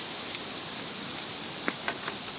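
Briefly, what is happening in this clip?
Steady, high-pitched chorus of insects shrilling.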